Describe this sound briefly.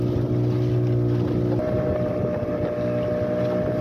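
Outboard motor of a small fibreglass fishing boat running steadily under way, with wind and water noise around it.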